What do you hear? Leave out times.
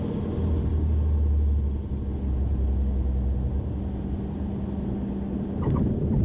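Single-engine light airplane heard from inside the cabin: engine and propeller running at low power on short final.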